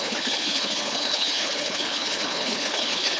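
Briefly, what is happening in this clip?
A fast empty coal train passing close by, its empty coal cars' steel wheels running on the rails in a steady, loud rush with a clickety-clack.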